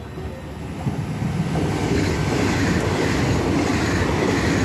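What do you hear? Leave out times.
Puyuma Express tilting electric multiple unit passing through a station at speed.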